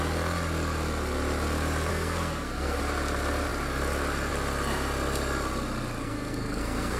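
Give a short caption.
Yamaha Kodiak 450 ATV's single-cylinder engine running while riding.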